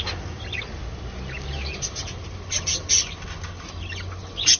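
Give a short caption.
Budgerigars chirping: scattered short chirps.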